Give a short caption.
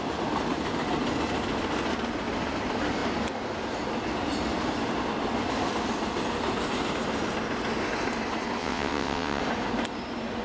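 Union Pacific double-stack intermodal freight train passing.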